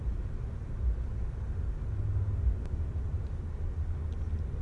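Steady low outdoor rumble, with no clear bird calls.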